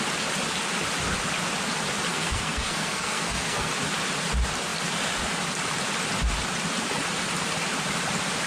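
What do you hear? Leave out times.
Steady hiss of rain falling through the forest. A few dull, low thumps sound over it.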